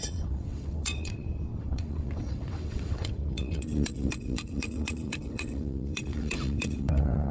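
A metal peg hammer driving a tent peg into hard ground: about ten sharp, ringing metal strikes starting about three and a half seconds in, roughly four a second and then a little slower. A couple of single metallic clinks come earlier.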